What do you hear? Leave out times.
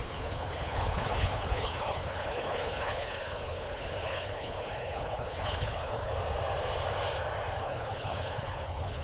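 An airliner's engines passing close by: a steady loud rumble with a high whine.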